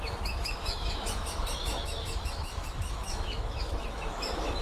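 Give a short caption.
Great spotted woodpeckers calling: a rapid, continuous run of short, high chirping notes, over a steady low rumble.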